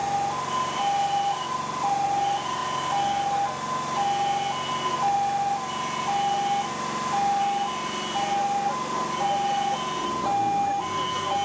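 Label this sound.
siren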